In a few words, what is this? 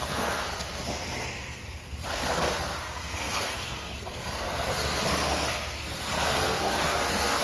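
waves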